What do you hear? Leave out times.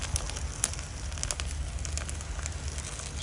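Charcoal burning in a shichirin grill, crackling with scattered sharp pops, under a miso-marinated redfish fillet sizzling on the wire net.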